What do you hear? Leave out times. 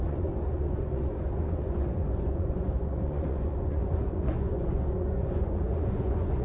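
Scania K280UD double-decker bus under way, heard from inside the lower deck.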